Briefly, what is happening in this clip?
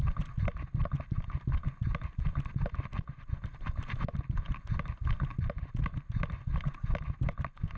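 Footsteps of a person walking on a path while carrying the camera, with knocks and rubbing from the camera being jostled, in a steady, continuous rhythm.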